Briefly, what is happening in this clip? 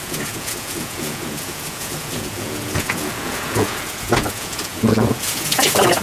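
Low, repeated bird cooing.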